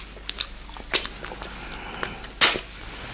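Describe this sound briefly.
Close-miked wet licking and mouth sounds as milkshake is licked off fingers, broken by three sharp wet pops.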